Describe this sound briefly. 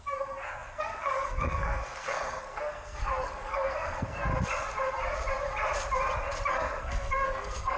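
A pack of hunting hounds baying in chorus, many voices overlapping continuously: the cry of hounds running a wild boar.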